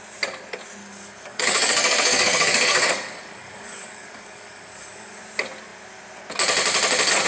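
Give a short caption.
Machine-mounted hydraulic breaker hammering into a log round to split it, in three bursts of rapid blows.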